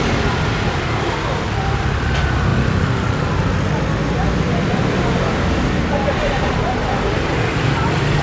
Xintai Rd., Xinzhuang Dist., New Taipei City - Traffic Sound
Traffic Sound
Zoom H4n +Rode NT4